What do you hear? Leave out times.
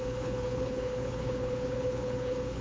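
A faint, steady single-pitched tone that holds without change, over a low background hum.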